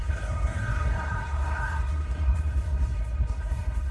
Mons, Belgium - K8strax race - Kallah girl scouts
Because it's us and we are proud to be like that ! Every year, scouts make a very big race, using cuistax. It's a 4 wheels bicycle, with two drivers. The race was located in the past in the city of Court-St-Etienne ; now it's in Mons city. The recording begins with horns. After, 2:45 mn, the Kallah guides (understand the river Kallah girl scouts) shout and sing before the race. I travel along them. Everybody is very excited to be here. The race is called k8strax. Its a codename for thighs + hunt down.